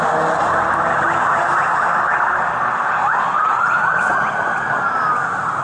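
A siren wailing over steady traffic noise, with one clear rise and slow fall near the middle.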